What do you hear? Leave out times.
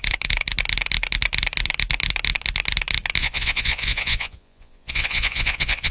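Mechanical keyboard being typed on fast: a GAS67 kit modded for a poppy, clacky sound, with Akko CS White switches, BoG ABS doubleshot keycaps, PE foam and three layers of Tempest tape.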